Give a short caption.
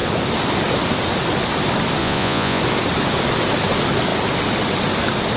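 Mountain stream water rushing over rocks.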